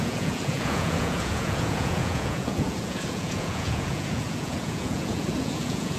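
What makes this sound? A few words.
rain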